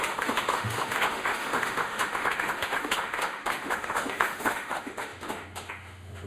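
Audience applauding, a dense patter of many hands clapping that fades over the last few seconds and cuts off abruptly near the end.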